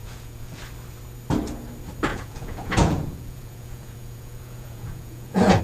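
A few separate sharp knocks and clicks, the loudest about three seconds in, over a steady low hum.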